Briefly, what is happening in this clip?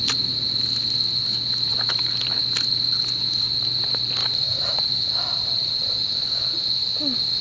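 Crickets chirping in a steady, unbroken high trill.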